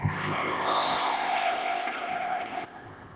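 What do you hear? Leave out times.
Volleyball rallies in a reverberant gym: the ball being hit and bouncing on the hardwood court, with bursts of players' and spectators' shouting and cheering as points are won, several times.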